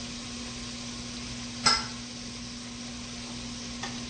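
Chopped vegetables sizzling steadily in an enameled cast-iron Dutch oven over a gas burner, with one sharp knock about two seconds in and two fainter clicks near the end.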